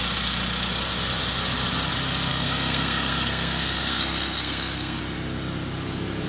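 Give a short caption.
MTD snowblower with a Tecumseh engine running steadily under load while its auger and chute throw heavy wet snow.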